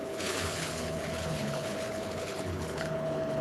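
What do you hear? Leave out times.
Shark vacuum cleaner running steadily with a constant motor whine, its brushroll working a shag rug. Several times the sound swells into a crackling rush as small rocks are sucked up and rattle through the wand.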